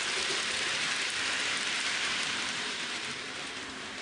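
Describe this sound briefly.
Bachmann HO-scale electric model train running on its track: a steady whirring and rattling that swells and fades.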